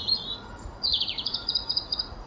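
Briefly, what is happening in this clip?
Birds chirping.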